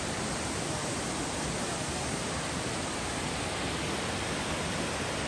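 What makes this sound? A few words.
waterfall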